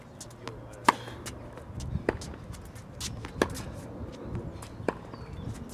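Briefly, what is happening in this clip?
Tennis ball being struck by rackets and bouncing on a hard court during a baseline rally.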